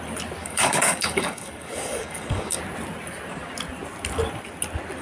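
Mouth sounds of a person eating rice and curry by hand: chewing, with a cluster of wet lip and mouth clicks about a second in and a few fainter ones later.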